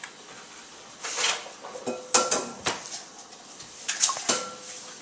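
Kitchen clatter of dishes and utensils: a handful of sharp clinks and knocks, two of them ringing briefly.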